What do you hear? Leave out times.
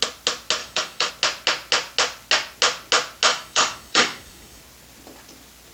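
Claw hammer tapping a small tack nail into a wooden canvas stretcher frame through fabric.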